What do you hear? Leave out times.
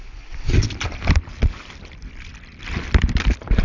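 Whitewater rushing and splashing over a kayak running a rapid.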